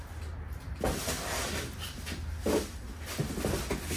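A welder being lifted out of its cardboard shipping box: packing rustles, a sharp knock about a second in, and a duller knock and a few small taps near three seconds.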